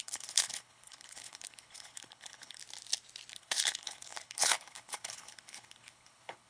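Trading cards being handled and flipped through: card stock sliding and crinkling, with two louder swishes about three and a half to four and a half seconds in and quiet near the end.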